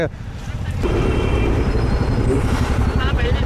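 Motorcycle engine running on the move, its low firing pulses growing loud from about a second in.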